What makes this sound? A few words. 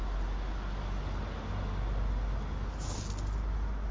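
vehicle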